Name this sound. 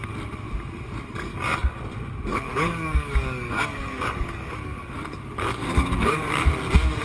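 motocross bike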